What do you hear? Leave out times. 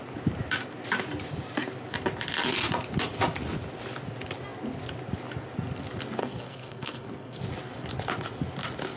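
A taped cardboard shipping box being opened by hand: tape being peeled and torn, and cardboard scraping, in irregular bursts.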